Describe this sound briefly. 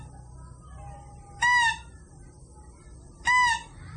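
Mouse-deer (kancil) lure call.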